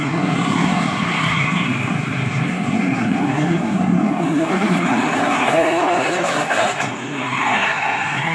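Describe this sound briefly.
Two drift cars sliding in tandem: their engines rev up and down over and over while the tyres screech.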